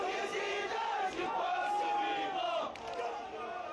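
Crowd of men chanting a Kashmiri noha lament together in loud, massed voices, with one voice holding a long note through the middle.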